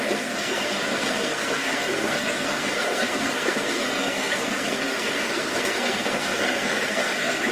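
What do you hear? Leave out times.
Steady bubbling and splashing of aquarium aeration: air-stone bubble columns and an air-lift filter running in a goldfish tank.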